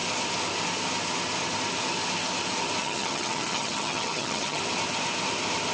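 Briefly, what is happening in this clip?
Band sawmill cutting lengthwise through a coconut trunk.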